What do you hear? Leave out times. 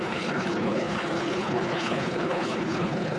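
Boeing F/A-18 Super Hornet's twin F414 turbofan engines running loud and steady as the jet manoeuvres overhead.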